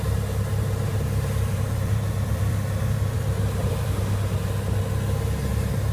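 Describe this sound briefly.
Cessna 182's six-cylinder piston engine and propeller heard from inside the cockpit, a steady loud drone on the landing approach.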